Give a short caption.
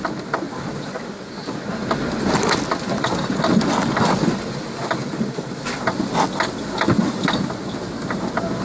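Jeep heard from inside while crawling over a rough forest trail.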